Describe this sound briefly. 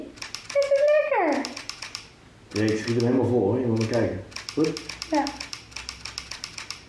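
Bursts of rapid light clicking from a spoon tapping and scraping a small feeding bowl.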